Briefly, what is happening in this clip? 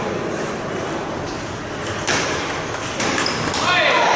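Table tennis balls clicking off tables and bats in scattered, irregular rallies on several tables in a hall.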